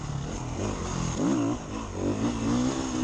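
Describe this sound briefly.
KTM enduro motorcycle engine heard from on board, revving hard, its pitch rising and falling again and again with throttle and gear changes on a rough dirt track.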